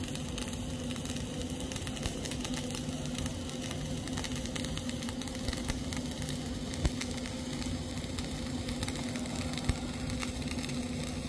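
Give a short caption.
Flux-cored arc welding with CO2 shielding gas: a steady crackling, sizzling arc laying a cap pass, with a constant low hum underneath.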